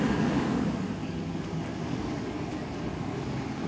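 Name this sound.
van engine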